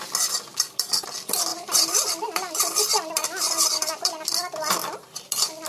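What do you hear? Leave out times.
A steel spatula stirring and scraping dried red chillies around a pan as they roast, in quick, irregular scrapes.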